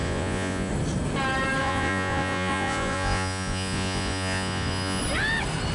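A train passing close by with a heavy, steady rumble; its horn sounds for about two seconds starting a little over a second in, followed by high-pitched wheel squeal.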